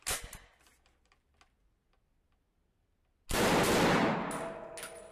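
A few metallic clicks and a short slide from the FN SAFN 49 rifle's action as it is handled. About three and a half seconds in, a single .30-06 rifle shot, echoing in the indoor range, with ringing as it dies away before it cuts off suddenly.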